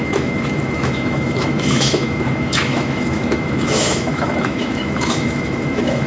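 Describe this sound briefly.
Close-up eating sounds: wet chewing and mouth sounds with scattered light clicks and taps as fingers pick rice and fried pork from a plate, over a faint steady hum.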